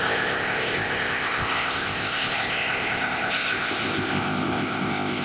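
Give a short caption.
Boeing 757-200's twin jet engines at taxi power as the airliner rolls along the taxiway: a loud, steady rush with several whining tones over it.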